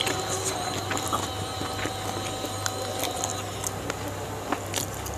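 Close-miked chewing and mouth sounds of a person eating by hand, with scattered small clicks, over a steady low hum.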